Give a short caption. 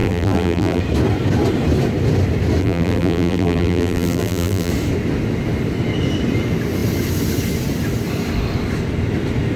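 A KRL Commuter Line electric train approaches and passes close by.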